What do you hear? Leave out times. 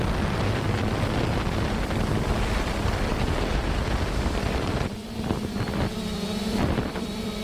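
3DR Solo quadcopter's electric motors and propellers humming, heard from the GoPro it carries, with wind buffeting the microphone.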